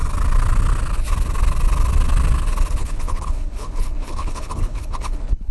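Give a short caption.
Pencil scratching on drawing paper, in many short quick strokes and longer unbroken stretches of strokes.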